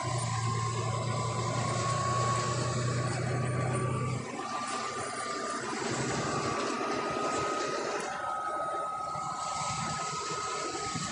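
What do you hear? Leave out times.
Volvo B9TL double-decker bus heard from the lower deck while under way: the six-cylinder diesel engine runs with a strong low drone, and a whine climbs steadily in pitch as the bus gathers speed. The engine drone drops away briefly a few times.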